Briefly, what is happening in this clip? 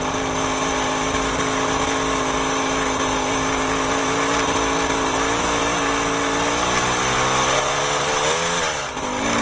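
A small engine running steadily.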